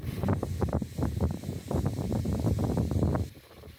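Wind buffeting the microphone: a loud low rumble in irregular gusts that drops away near the end.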